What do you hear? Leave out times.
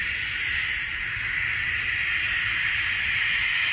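Embraer Phenom 300's twin Pratt & Whitney PW535E turbofans running at taxi power.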